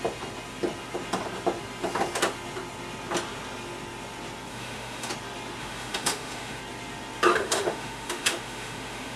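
Scattered small clicks and taps of a screwdriver and loose screws against the metal bottom plate of a CDJ-800 MK2 as it is being taken apart, with a cluster of louder knocks about seven and a half seconds in. A faint steady hum runs underneath.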